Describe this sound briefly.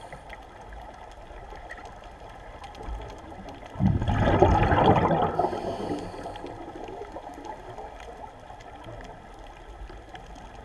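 Scuba regulator exhalation bubbles heard underwater through a GoPro's waterproof housing: three long bubbling bursts over a steady underwater murmur, with four sharp clicks spread between them.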